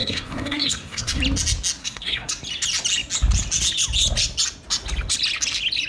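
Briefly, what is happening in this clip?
A flock of budgerigars chattering.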